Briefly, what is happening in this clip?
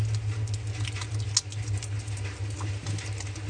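A young otter's claws clicking, tapping and scratching on the perforated stainless-steel drum of a top-loading washing machine as it paws and climbs, over a steady low hum.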